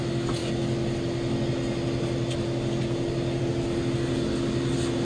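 Steady machine hum of grocery-store equipment: several low tones held at a constant pitch, with a few faint clicks.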